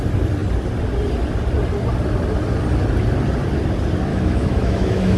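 Steady engine and road noise of traffic, heard from a vehicle moving along the road, with a low engine hum underneath. A deeper engine drone strengthens near the end.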